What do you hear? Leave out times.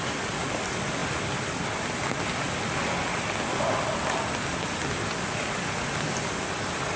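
Steady rain falling, with scattered sharp drips and taps throughout.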